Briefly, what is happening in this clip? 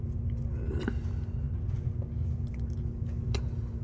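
Steady low rumble and hum of room noise, with a few faint scattered clicks and rustles.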